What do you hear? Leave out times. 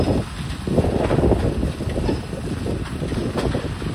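Demolition excavator with a hydraulic crusher jaw breaking up a concrete floor slab: the diesel engine and hydraulics run under load, with irregular crunching and clattering of concrete and rubble falling.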